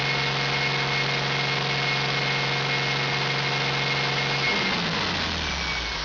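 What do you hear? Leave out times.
International DT466E inline-six turbo diesel running at raised speed with a high steady whine.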